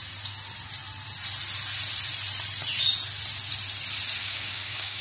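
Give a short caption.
Marinated prawns deep-frying in hot oil.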